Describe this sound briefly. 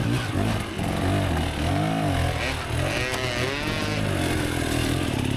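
Enduro dirt bike engine revving in repeated bursts, the pitch rising and falling over and over as the throttle is worked.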